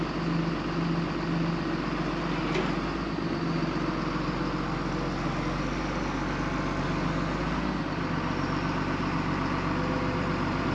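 Rollback tow truck's engine running steadily while the tilted hydraulic flatbed is lowered level. A low pulsing hum, about three pulses a second, stops about one and a half seconds in, and there is one sharp click about two and a half seconds in.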